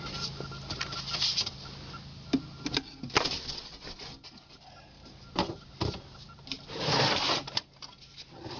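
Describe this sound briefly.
A wooden beehive box filled with sawdust being handled.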